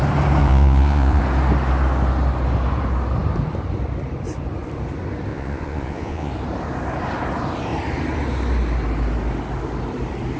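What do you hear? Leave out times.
City street traffic: a steady low engine rumble with cars passing one after another.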